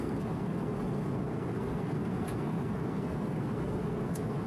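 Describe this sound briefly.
Steady cabin roar of an Airbus A330-200 in cruise flight, the engine and airflow noise heard from a window seat, with its weight low down.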